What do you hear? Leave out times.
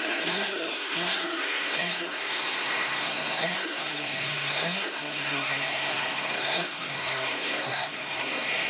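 Yamaha Aerox scooter's two-stroke engine, fitted with a Polini Evo 1 cylinder kit, a 24 mm Dellorto carburettor and a Polini For Race exhaust, revving hard as it drives a dyno roller.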